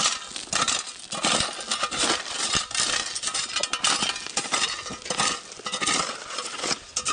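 Footsteps and rustling as someone walks through dry roadside brush onto gravel: irregular crunching and crackling with sharp clinking clicks, several a second.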